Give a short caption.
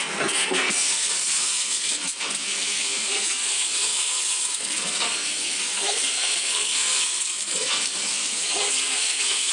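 Steel nails clattering and jingling continuously as a multihead combination weigher feeds them through its vibrating stainless-steel pans and weigh buckets: a dense metallic rattle made of many small clicks.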